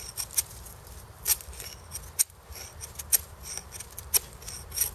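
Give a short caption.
Ka-Bar USN Mark 1 knife blade shaving down a wooden stick to carve a feather stick.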